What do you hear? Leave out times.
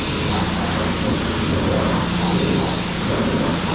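High-pressure wash wand at a self-service car wash spraying water onto a car: a loud, steady hiss of spray over a steady low hum.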